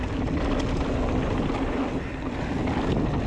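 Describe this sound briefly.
Wind rushing over the microphone of a camera on a mountain bike being ridden along a trail, with a steady low rumble and many short knocks and rattles from the bike over rough ground.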